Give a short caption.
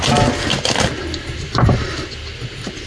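Light handling noises of small parts at a workbench: a few scattered clicks and taps.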